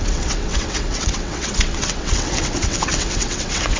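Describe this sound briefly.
Toothbrush bristles scrubbing and flicking at a phone's USB-C charging port to dislodge dirt and debris: faint, irregular ticks over a low room hum.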